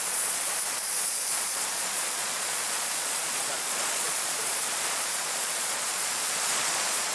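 Hand-held high-pressure water spray gun hissing steadily as it flushes a bleached-out stain from fabric on a spotting board.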